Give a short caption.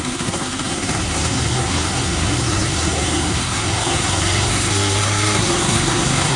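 Honda TMX 125 Alpha's single-cylinder four-stroke engine idling.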